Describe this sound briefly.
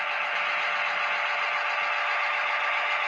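Model diesel locomotive running along the layout track with a steady whir from its motor and wheels and a few steady tones over it. It grows a little louder as the locomotive nears.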